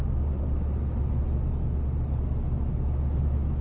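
Heavy truck cruising at steady highway speed, heard from inside the cab: an even, low engine and road drone.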